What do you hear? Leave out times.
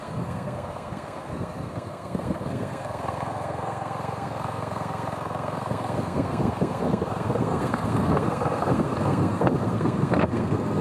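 Gusty storm wind buffeting the microphone.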